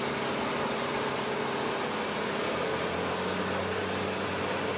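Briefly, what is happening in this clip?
Steady mechanical drone of aircraft machinery running on the flight line beside a parked C-130 Hercules, with a steady hum.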